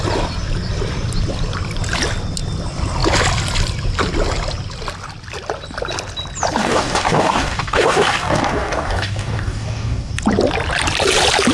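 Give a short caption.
Water splashing and sloshing as a hooked smallmouth bass thrashes at the surface while it is played in and taken by hand. The splashes come in irregular bursts.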